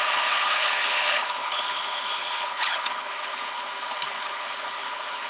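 Steam iron hissing as it presses, cutting off suddenly about a second in, with a shorter fainter hiss soon after; then soft rustling as the suit-trouser fabric is handled, over a faint steady hum.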